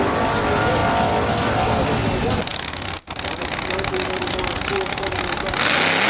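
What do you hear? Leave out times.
Drag-racing sedans running at full throttle down the strip. The engine pitch climbs and falls back several times as the drivers shift gears. The sound cuts off abruptly a few times between runs.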